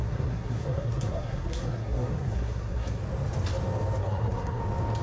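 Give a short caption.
Tatra T3R.P tram running on its rails, heard from inside: a steady low rumble with scattered sharp clicks and knocks.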